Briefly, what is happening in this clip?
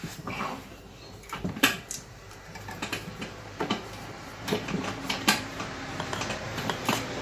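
Metal hand tools clicking and clinking against metal parts while working on exhaust downpipe hardware deep in a car's engine bay.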